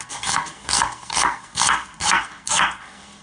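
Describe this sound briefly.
Kitchen knife slicing an onion on a bamboo cutting board.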